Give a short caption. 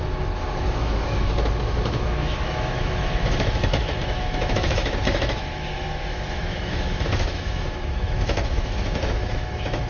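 Ride noise inside an Isuzu Almazora minibus on the move: a steady engine and road rumble with frequent clicking rattles from the body and fittings.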